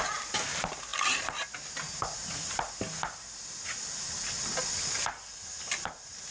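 Irregular sharp knocks and taps, about a dozen, as concrete paving blocks are set and knocked into place in soft earth, with a short scrape of soil near the start.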